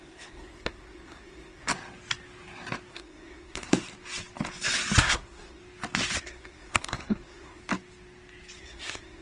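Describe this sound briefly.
Clear plastic shrink-wrap on a product box being picked at and torn off: scattered crisp crackles and clicks with short rustling tears.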